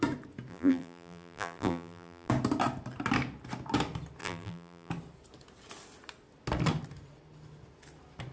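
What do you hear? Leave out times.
Hard plastic parts of a hand blender's food-processor grating attachment being fitted together by hand: a string of clicks, knocks and short scrapes as the lid, pusher tube and gear housing are seated on the glass bowl. The motor unit lands on the coupling with a thunk.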